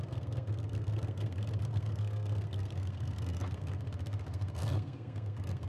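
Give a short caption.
Pro stock 4x4 pulling truck's big-block V8 on a single four-barrel carburetor at full throttle, dragging a weight-transfer sled.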